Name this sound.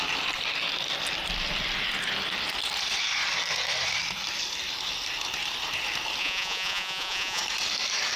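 model train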